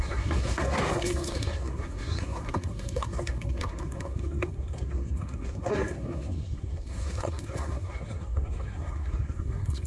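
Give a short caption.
Water splashing and trickling off a wet woven-bamboo shrimp trap as it is hauled out of the river and handled in the boat, in spells of rushing water. A few sharp knocks sound over a steady low rumble.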